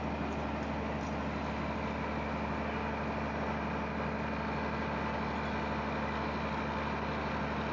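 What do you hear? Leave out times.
Large emergency vehicle's engine idling.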